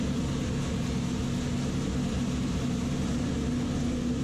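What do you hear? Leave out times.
Freshly built 410 cubic-inch stroker small-block Chevy V8 with Holley Sniper EFI running steadily, loud and even, during its first runs after the engine build.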